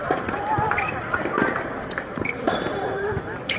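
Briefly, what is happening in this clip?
Tennis ball struck by rackets and bouncing on a hard court during a serve and baseline rally.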